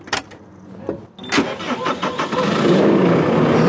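A sharp click of the cab door latch, then about a second and a half in the farm vehicle's engine cranks and starts, settling into a steady run that grows louder toward the end.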